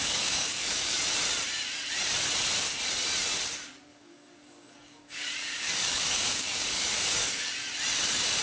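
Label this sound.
toy motor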